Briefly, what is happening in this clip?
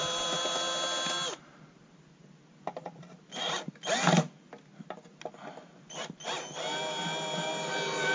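Hyper Tough 18-volt Ni-Cd cordless drill running in two steady whining runs, driving out the screws and bolts on an outboard motor's lower-unit cover.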